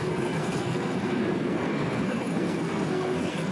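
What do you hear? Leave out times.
Steam locomotive approaching with a passenger train, its exhaust beats coming in a steady quick rhythm.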